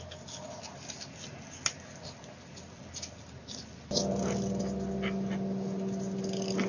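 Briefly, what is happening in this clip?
Small clicks, taps and rustles of gloved hands handling a drill's metal gear housing and squeezing a plastic grease bottle into it.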